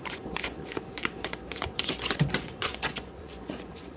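A tarot deck (The Unfolding Path Tarot) being shuffled by hand: a quick, irregular run of soft card clicks and slaps that thins out near the end.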